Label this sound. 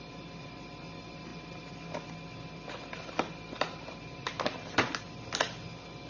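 clicks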